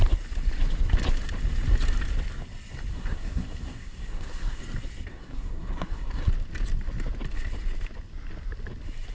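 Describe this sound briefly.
Mountain bike riding down a rocky dirt trail: wind rumbling on the microphone, tyres rolling over dirt and rock, and many sharp knocks and rattles as the bike hits bumps.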